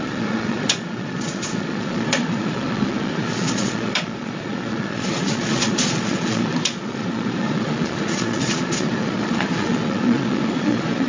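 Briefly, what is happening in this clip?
A countertop cooking appliance runs with a steady hum. Scattered light clicks and crinkles come from raw shrimp being picked out of a plastic tub and bag and laid one by one on foil over coarse salt.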